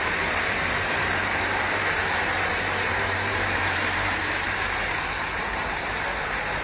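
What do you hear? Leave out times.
EP2D electric train making a steady low hum over an even rumble.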